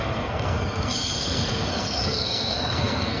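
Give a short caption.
Basketball game sounds in a large echoing gym: the ball bouncing and players' shoes squeaking on the court floor.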